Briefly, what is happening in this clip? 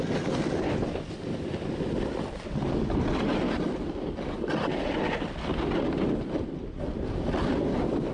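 Wind rushing over the camera microphone during a fast run down a ski slope.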